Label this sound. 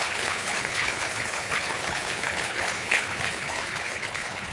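audience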